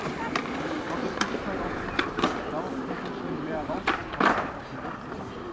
Walter-Friedrich-Str., Berlin Buch, Deutschland - skaterpark
Berlin Buch, the former derelict and abandoned skater park has been renovated. Though fenced because of Corona lockdown, many young people are practising on this Sunday afternoon in spring.
(Sony PCM D50)
19 April 2020